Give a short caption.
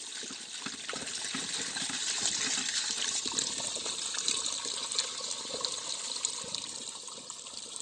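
Water pouring steadily from an open chute into a barrel already full of water, splashing around a wire-mesh strainer basket at the intake of a gravity-fed water pipe.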